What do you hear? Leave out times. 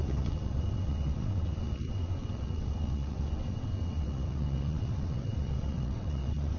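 Jet airliner engines running steadily: a loud, even rumble with a thin high whine held over it.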